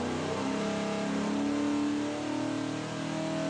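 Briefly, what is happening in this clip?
347 cubic-inch small block Ford V8 stroker, with hydraulic roller cam and four-barrel carburettor, running under load on an engine dyno in a full-throttle pull.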